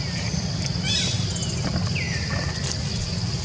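Baby long-tailed macaque squealing three times in high, frightened cries, each sliding down in pitch and the last held longest: distress as a bigger monkey bites and holds it.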